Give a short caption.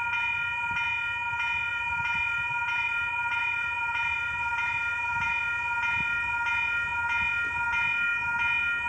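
Railway level crossing alarm bells ringing on a steady, even beat.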